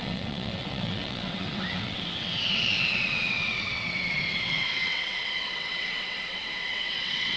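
F-15E Strike Eagle taxiing, its twin jet engines giving a high whine of several tones. The whine swells and falls in pitch about two and a half seconds in, then holds steady.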